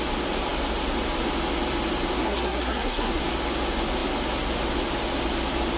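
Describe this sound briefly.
Steady, loud drone of engine-room machinery and ventilation, with a steady hum under it. Over it comes the fine, irregular crackle of an arc welder laying a bead on a steel pipe fitting.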